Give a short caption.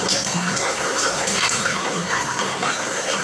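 Hot oil sizzling as dhokla cutlets deep-fry in a frying pan, a steady hiss with occasional sharp pops.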